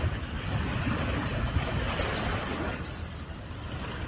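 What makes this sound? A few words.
waves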